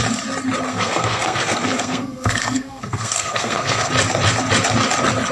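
Hand whisk beating thick cake batter in a plastic bowl: quick, even strokes that pause briefly about two seconds in.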